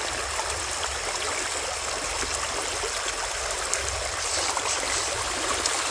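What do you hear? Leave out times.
A small spring creek running steadily over its bed: a constant rush of flowing water.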